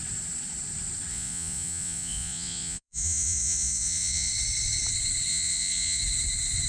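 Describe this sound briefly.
Outdoor summer insect chorus: several steady, high-pitched insect songs layered together, over a low rumble.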